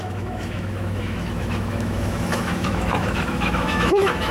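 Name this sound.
dog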